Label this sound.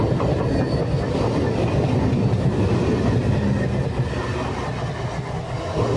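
train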